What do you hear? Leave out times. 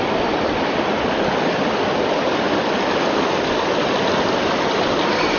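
Shallow river rapids rushing over rocks and boulders: a steady, even sound of running water that does not change.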